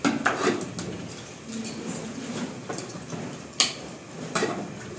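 Light clinks and taps of a spoon and ceramic bowls being handled on a kitchen counter: a handful of short, sharp clicks spread out, the loudest a little before four seconds in.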